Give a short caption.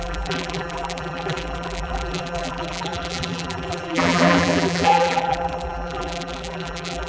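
Steady background rumble of a large indoor riding arena.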